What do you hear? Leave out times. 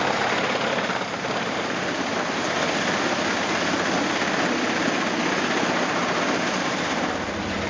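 FARMI 380 HFC tractor-PTO disc wood chipper chipping birch trunks fed in by a crane grapple on its steel conveyor infeed, with the tractor engine running under load. Continuous loud mechanical din whose low end swells and eases as the trunks go through.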